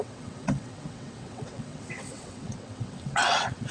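A man breathing hard against the burn of a scorpion pepper: a single mouth click about two-thirds of a second in, then two short, hissing breaths near the end.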